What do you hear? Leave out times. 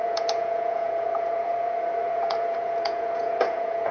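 Scattered computer mouse clicks, several in quick pairs, over a faint steady electrical hum.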